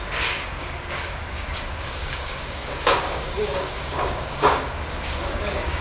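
A few short knocks on an aluminium door frame as it is handled, three in all, the loudest about four and a half seconds in, over a steady background hiss and low rumble.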